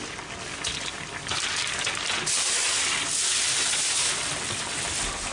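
Thin plastic bag being handled and crumpled, rustling and crinkling: a few light rustles at first, then two louder stretches of crackling about halfway through.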